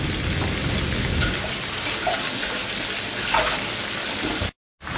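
Flour-coated chicken drumsticks shallow-frying in rapeseed oil in a frying pan, with a steady sizzle and faint crackle. The sound breaks off for a moment about four and a half seconds in, then the sizzling carries on.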